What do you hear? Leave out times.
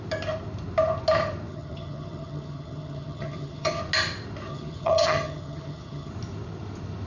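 A cooking spoon knocking against the rim of a pot and a plate as ingredients are scraped into the pot. The taps come in several short clusters, each with a brief ringing tone.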